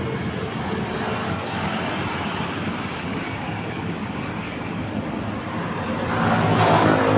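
Steady street traffic noise with the hum of vehicle engines, swelling louder near the end as a vehicle passes close by.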